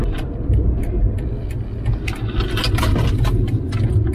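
Car running on the road, a steady low engine and road rumble heard from inside the cabin, with scattered light clicks and rattles.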